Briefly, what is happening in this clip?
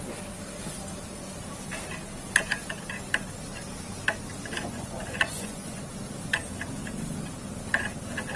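Scattered sharp metallic clicks, some in quick pairs or threes, as a socket wrench on an extension turns the clutch spring bolts on a Honda EX5 Dream's clutch pressure plate.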